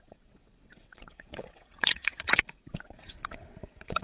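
Underwater water noise heard through a camera housing while diving, with a cluster of sharp clicks and knocks about halfway through.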